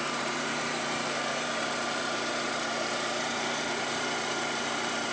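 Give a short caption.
Yamaha EF2800i inverter generator running.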